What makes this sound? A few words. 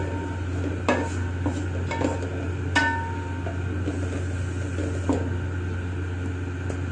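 spatula stirring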